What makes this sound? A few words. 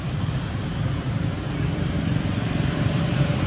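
background noise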